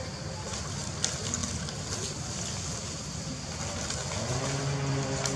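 Outdoor ambience with a steady high hiss and a few sharp clicks in the first half. About three-quarters of the way through, a low, steady motor drone starts and holds at one pitch.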